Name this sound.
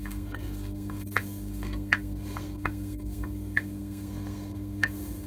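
pulley assembly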